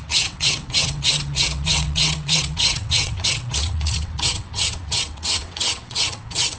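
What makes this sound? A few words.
socket ratchet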